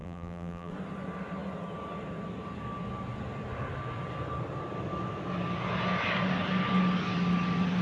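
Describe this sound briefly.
ATR 72-600 twin-turboprop airliner landing.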